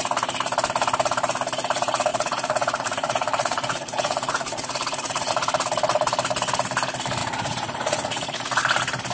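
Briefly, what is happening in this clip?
Scroll saw running steadily, its fine blade stroking rapidly up and down as it cuts a fretwork pattern in thin plywood.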